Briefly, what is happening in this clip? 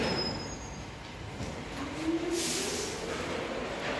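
R62 subway train pulling out of the station.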